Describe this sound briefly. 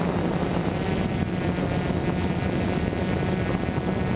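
Multirotor drone's motors and propellers buzzing in a steady hum, with wind noise on the onboard microphone.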